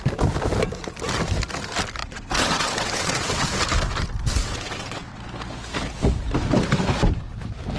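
Plastic bags, wrappers and packaging crinkling and rustling as gloved hands rummage through rubbish in a plastic wheelie bin, with occasional knocks from containers being shifted.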